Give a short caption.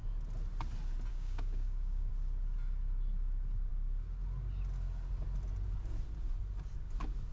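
Mahindra Scorpio N driving over a rough unpaved mountain road: a steady low engine and road rumble with scattered knocks and rattles from the bumps.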